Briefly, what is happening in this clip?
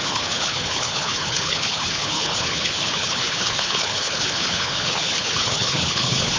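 Steady rain falling through forest canopy, an even hiss with a few scattered louder drop ticks.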